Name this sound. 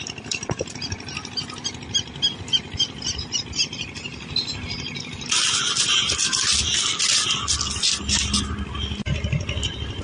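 fish handling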